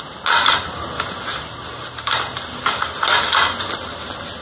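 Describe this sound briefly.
Scattered handling clicks and rustles as rubber strips are unwound from the joint of a telescopic fishing rod.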